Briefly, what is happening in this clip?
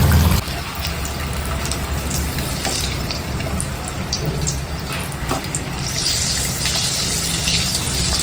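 Hot oil sizzling and bubbling as batter-coated boorelu deep-fry in a kadai.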